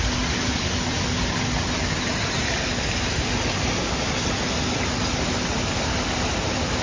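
Steady outdoor ambience by a swimming pool: a continuous rushing noise with a low rumble underneath and a faint steady hum.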